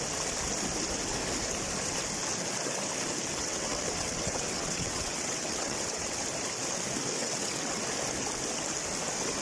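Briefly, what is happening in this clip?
Shallow rocky stream running over boulders in a small cascade: a steady rush and splash of flowing water.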